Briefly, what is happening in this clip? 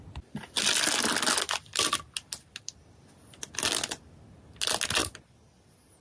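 Crinkling of a plastic snack packet being handled, in several short bursts, the last as it is set down on the glass scale.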